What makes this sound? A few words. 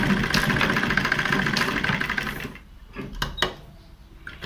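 sewing machine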